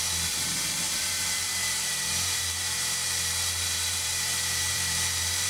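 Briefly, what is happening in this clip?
Electric rotary power tool running a small abrasive wheel at high speed, a steady whine with hiss as a thin steel knife part is held against the wheel and ground.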